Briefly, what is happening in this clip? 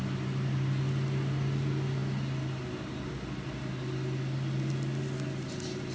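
Steady low motor hum.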